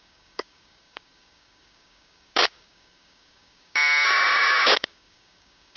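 APRS radio traffic on 144.390 MHz FM from an RTL-SDR receiver: a few short squelch clicks and a brief burst of static, then about a second of 1200-baud AFSK packet data tones, ending in a click.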